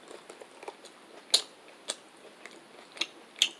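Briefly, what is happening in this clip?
Close-miked chewing of Ethiopian food, with irregular short wet mouth clicks and smacks.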